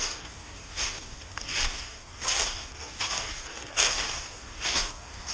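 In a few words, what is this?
footsteps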